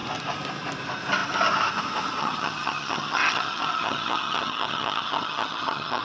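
Bachmann J11 OO-gauge model 0-6-0 steam locomotive running with its Wheeltappers DCC sound decoder, playing a quick regular beat of steam exhaust chuffs through the model's small onboard speaker along with the rattle of model wheels on track. It grows louder as the locomotive passes closest, a little under three and a half seconds in.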